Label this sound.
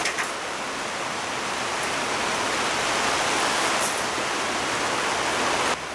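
angle grinder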